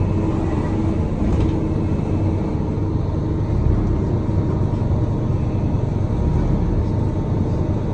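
Vehicle engine and road rumble heard from inside the cabin, a steady low drone with a faint steady hum.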